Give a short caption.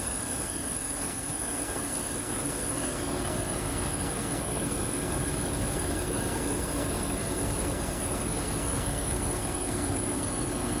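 MTU 12V4000 V12 diesel engine of a 1650 kW generator set running steadily with its cooling fan, a loud even roar. A constant high-pitched whine runs over it.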